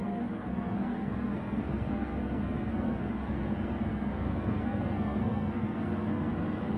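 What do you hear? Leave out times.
Steady engine and road drone inside a moving coach bus's passenger cabin, with a strong low hum that holds level throughout.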